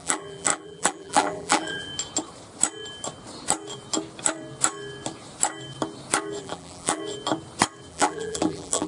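Small hammer striking a steel rod set in a rusty steel part from an excavator. Sharp metallic taps come about two to three a second at a slightly uneven pace, and each one rings briefly.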